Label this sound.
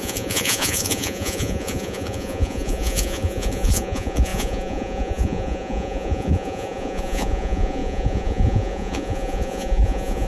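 trading card pack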